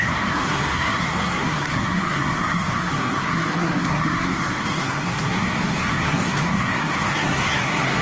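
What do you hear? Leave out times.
Maxxi Bimo 102 combine harvester's diesel engine running steadily under way.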